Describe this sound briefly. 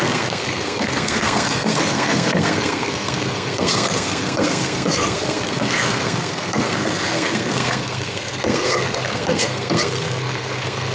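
Spiced fish-roe mash frying in a metal karai with a steady faint sizzle.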